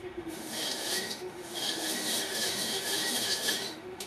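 Peanuts being stirred while dry-roasting in an aluminium pot, the nuts rattling and scraping against the metal in two spells: a short one about half a second in, and a longer one from about two seconds in until just before the end. A steady low hum runs underneath.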